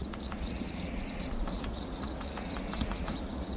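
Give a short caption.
Chickadees calling.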